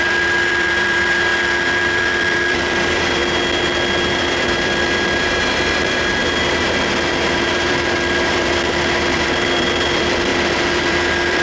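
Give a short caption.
Cabin noise of a UH-60 Black Hawk helicopter in flight: the twin turboshaft engines, transmission and rotor make a loud, steady drone with several steady whining tones.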